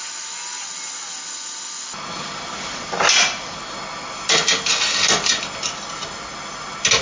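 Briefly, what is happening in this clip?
Gas torch hissing steadily as its flame heats steel clamped in a vise.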